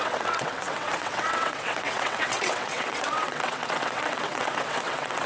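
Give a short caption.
Steady patter of rain close to the microphone.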